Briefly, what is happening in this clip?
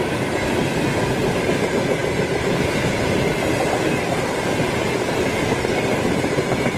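Freight train behind a 2ES10 'Granit' electric locomotive rolling past, its wagon wheels clattering steadily over the rail joints in a continuous loud rumble.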